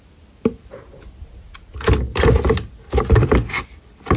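Plastic water filter pushed down into an espresso machine's plastic water tank: a single click, then three bursts of hard plastic knocking and scraping as it is pressed to seat.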